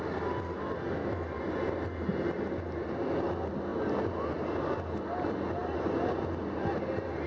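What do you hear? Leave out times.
Steady engine and road noise of a moving vehicle, heard from inside the cabin.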